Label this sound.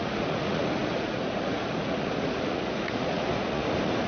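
ocean waves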